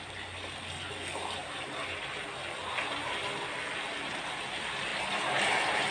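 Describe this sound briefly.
Water poured into hot caramelized sugar in a frying pan, hissing and bubbling violently as the caramel boils up and is thinned into syrup.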